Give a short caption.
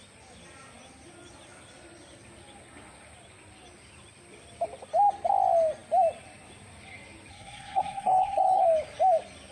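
Spotted dove cooing: five phrases of a few low notes each.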